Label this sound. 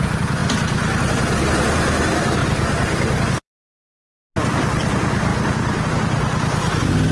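motorcycle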